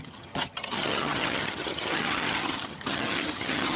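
A few clicks as a cooler lid is opened, then crushed ice crunching and rattling as a hand and a fish are pushed down into the cooler's ice for about three seconds.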